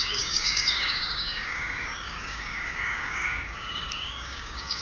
Soundscapes > Nature
An evening recording in a garden of a B&B in the Lake District.
birds, field, ambience, garden, recording, wind, gentle, sheep